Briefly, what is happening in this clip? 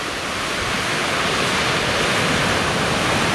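Ocean surf: a large wave rolling in and breaking into heavy spray.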